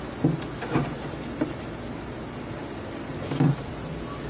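A few soft finger taps on a smartphone lying on a table, then one louder, sharper tap about three and a half seconds in.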